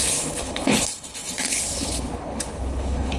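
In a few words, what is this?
drill pen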